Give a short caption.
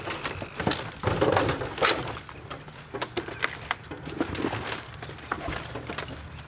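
Clatter of camper demolition debris, wood cracking and splintering and sheet metal knocking, as pieces are torn off and thrown onto a pile. Many sharp knocks follow one another irregularly throughout.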